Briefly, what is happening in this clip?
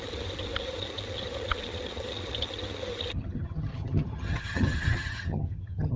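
Underwater sound picked up by a submerged GoFish Cam: a steady hum and hiss with scattered faint clicks.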